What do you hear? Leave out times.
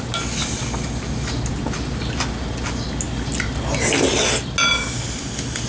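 Wooden chopsticks tapping and scraping against ceramic bowls and plates during a home-cooked Korean meal, a scattering of sharp clicks and a couple of brief ringing clinks, with bursts of eating noise between.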